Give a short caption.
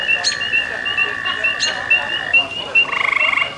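Frogs calling at a pond.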